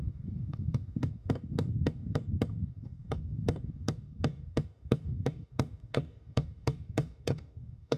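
Hammer driving a long nail into a wooden panel, about three quick strikes a second over a low rumble, stopping suddenly near the end.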